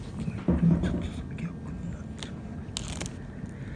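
Soft clicks and rustles of something small being handled at a table, with a brief low murmur about a second in.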